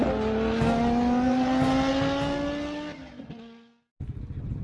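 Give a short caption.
Race car engine revving hard.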